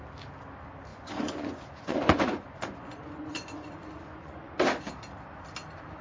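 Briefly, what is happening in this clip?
Handling noises.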